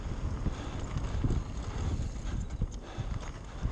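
Mountain bike riding fast down a dirt trail: steady tyre and trail rumble with irregular knocks and rattles as the bike goes over bumps.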